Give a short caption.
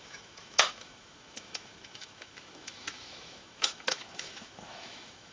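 Scattered light clicks and knocks from handling a small finned DC converter and its wires against a wooden box.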